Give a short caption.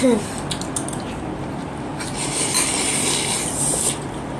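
Scattered clinks and knocks of tableware during a meal.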